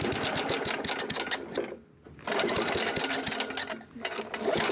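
Tecumseh TVS90 3.5 hp vertical-shaft lawn mower engine pull-started at wide-open throttle, coughing and sputtering into short bursts of rapid firing that die out, twice, then again near the end. It is the stumble of a fuel-starved engine, which the owner puts down to a swollen carburetor needle seat not letting fuel into the bowl.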